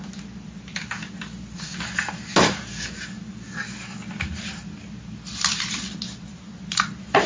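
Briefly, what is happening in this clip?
Plastic clicks and clacks of a foam-dart toy blaster being handled, loaded and cocked.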